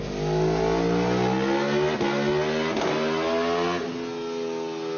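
Aprilia Tuono V4 1100's V4 engine pulling hard on a motorcycle dyno, its pitch climbing steadily for about four seconds with a couple of sharp cracks midway, then dropping as the throttle is closed.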